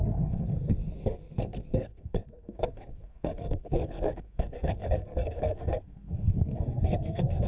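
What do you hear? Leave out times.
Underwater scraping: a metal scraper blade rasping and clicking in quick, uneven strokes against a boat hull around a round sacrificial zinc anode, clearing marine growth. Low rumbling swells come and go under the strokes.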